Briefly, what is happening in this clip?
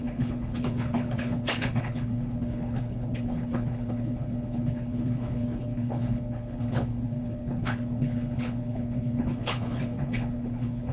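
Scattered knocks and clicks of laundry being handled and sorted, over a steady low hum.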